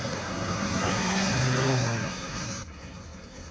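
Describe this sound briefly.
Big American cars revving hard one after another for burnouts, engine pitch rising and falling in repeated sweeps over a noisy haze of spinning tyres.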